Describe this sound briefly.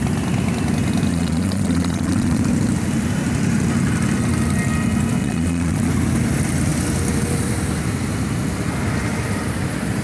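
Parade of many cruiser and touring motorcycles riding slowly past in a column: a steady, loud low engine rumble from many bikes at once.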